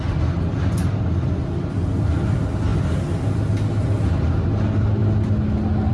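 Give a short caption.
Elevator car travelling down: a steady low hum.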